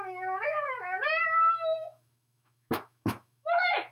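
A long, high, wavering wail lasting about two seconds, dipping and rising in pitch, then two sharp clicks about two and a half seconds in and the start of another wail near the end.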